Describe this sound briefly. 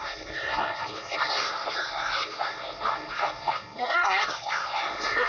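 Excited children shouting and chattering over one another, high voices overlapping throughout, with some adult talk mixed in.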